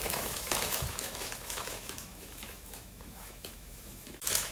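Plastic snack packets crinkling and rustling in hands, with many short sharp crackles in the first couple of seconds, quieter in the middle, and a louder rustle shortly before the end.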